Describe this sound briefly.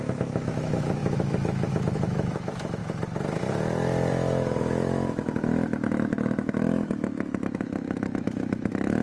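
1969 OMC Snow Cruiser 209E snowmobile's two-stroke engine running under way, revving up and easing off again and again, its pitch rising and falling.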